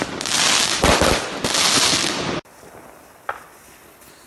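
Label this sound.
fireworks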